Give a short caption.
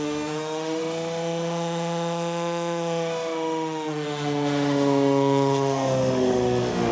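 Portable fire pump's engine running hard during a fire-sport attack, pumping water through the hoses.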